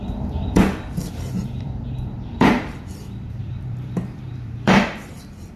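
Cleaver chopping frog meat on a thick round wooden chopping block: three heavy chops about two seconds apart, with a lighter tap between the second and third.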